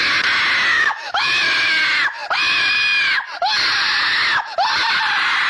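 Five loud, harsh screams in a row, each about a second long, each jumping up in pitch at the start and holding there.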